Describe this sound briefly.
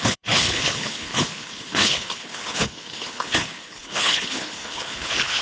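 Machete chopping through tall dry grass stalks.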